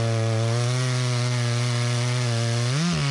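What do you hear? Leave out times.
Stihl chainsaw running at high revs as it cuts into the thick-barked trunk of a shagbark hickory.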